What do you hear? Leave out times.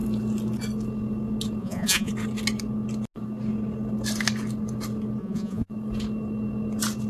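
Silicone spatula folding thick banana muffin batter in a glass bowl: irregular wet squishing, scraping and light taps against the glass. A steady low hum runs underneath.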